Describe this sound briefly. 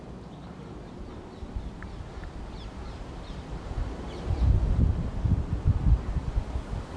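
Outdoor wind noise, a rushing hiss that slowly grows louder.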